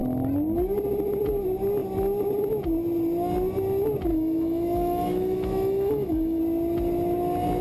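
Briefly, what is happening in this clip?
Engine-swapped Audi S3 accelerating hard through the gears. The engine note climbs steadily and drops sharply at each upshift, over and over, and breaks off and starts again abruptly a few times.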